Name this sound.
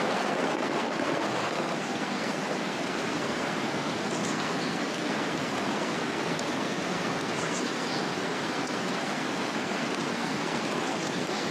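rain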